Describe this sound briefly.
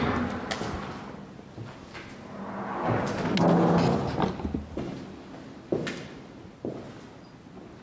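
A door creaking and banging.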